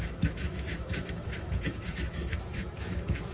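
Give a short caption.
Wooden pestle crushing and grinding red bird's eye chilies, garlic and salt in a wooden cobek mortar.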